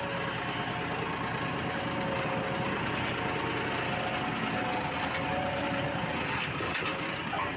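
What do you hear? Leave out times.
Tractor engine running steadily under load as it pulls a mouldboard plough through dry, cloddy soil.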